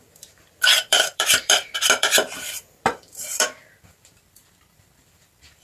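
Metal kitchenware clattering: a quick run of clinks and knocks for about two seconds, two more shortly after, then one sharp loud knock near the end. This is the handling of the pan of sugar for caramel on the stove.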